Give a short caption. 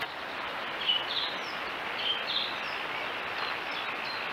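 Several birds chirping in short, scattered calls over a steady hiss.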